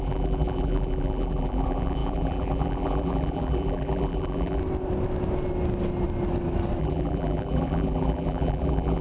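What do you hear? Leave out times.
Scania OmniCity bus running along the road, heard from inside the passenger cabin: a steady engine and drivetrain drone with a whine that drifts gently in pitch as the bus moves.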